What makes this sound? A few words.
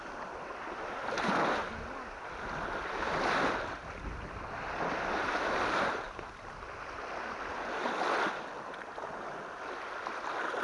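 waves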